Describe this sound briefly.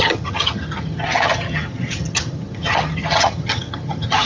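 Cardboard box being opened and plastic-wrapped items handled.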